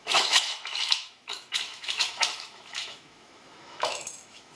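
Small hard 3D-printed plastic parts clicking and clattering against each other and a plastic tub as a hand rummages through them. There is a quick run of clatters over the first three seconds and one more about four seconds in.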